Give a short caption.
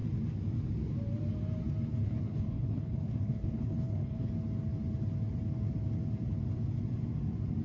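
Steady, loud rumble of a Boeing 777-300ER's GE90 engines and airflow, heard inside the economy cabin.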